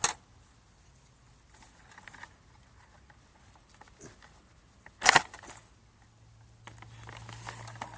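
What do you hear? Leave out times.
Rustling, crackling and plastic clicks as a downed Hubsan H109S drone and its tangled parachute lines are handled in grass, heard close on the drone's own camera.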